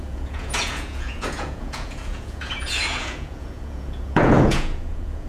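Handling noises: a few separate clicks and knocks, then a louder, short bump about three-quarters of the way through, over a low steady hum.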